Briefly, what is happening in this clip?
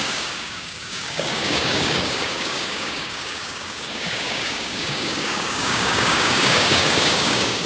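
Wind gusting over the microphone.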